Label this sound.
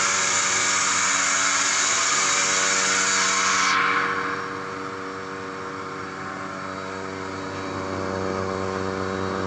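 vacuum pump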